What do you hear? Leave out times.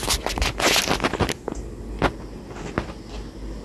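Irregular rustling, scraping and clicking of the recording phone being handled close to its microphone, in two clusters.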